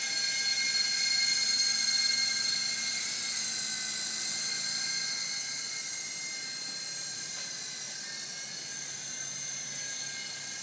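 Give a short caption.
Electric motors and rotors of an S032G 3.5-channel toy R/C helicopter whining steadily in flight.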